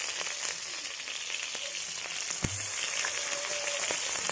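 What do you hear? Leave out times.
Sliced onions and garlic frying in hot oil in a wok, a steady sizzle that drops and swells abruptly a few times, with a few soft knocks.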